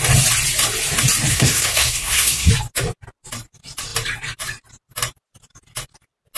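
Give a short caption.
Tap water running into a steel bowl of squid in a stainless-steel sink as hands rub the squid in the water.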